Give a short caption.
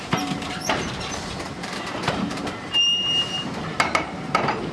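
A1X 'Terrier' 0-6-0 tank locomotive pulling away with a train of vintage wooden coaches.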